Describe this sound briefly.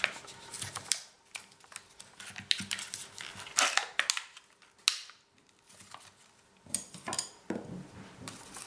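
Plastic ice cream packaging being handled.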